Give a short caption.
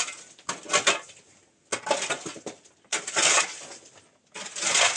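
Metal shovel scraping and scooping rubble and dirt off a dirt floor.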